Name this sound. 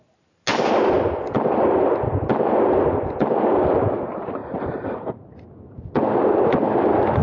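revolver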